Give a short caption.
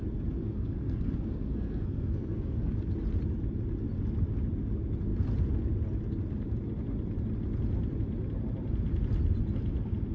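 Steady low rumble of a Boeing 767-300ER heard inside the cabin as the jet taxis on its engines.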